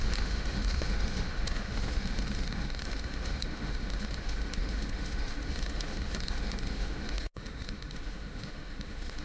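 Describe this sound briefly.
Motorcycle riding at speed on a highway in the rain: heavy wind rumble on the microphone over a steady engine note, with raindrops ticking on the camera.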